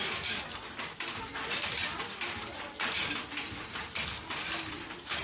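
Wooden handloom in use: repeated sharp wooden knocks and clacks in an uneven rhythm, about one or two a second, as the beater and shuttle are worked.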